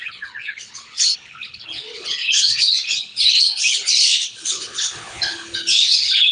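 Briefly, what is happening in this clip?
A flock of budgerigars chirping and warbling, many birds calling over each other without a break.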